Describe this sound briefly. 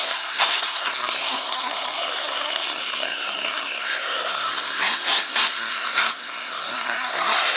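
Small two-stroke nitro engine of a 1/8-scale TNX5.2R RC truck revving up and down in repeated bursts, its pitch rising and falling with the throttle.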